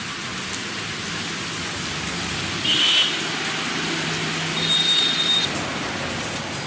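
Traffic on a rain-wet street in steady rain: a constant wash of rain and tyre hiss with a vehicle engine passing. Two brief high-pitched sounds come about two and a half and four and a half seconds in.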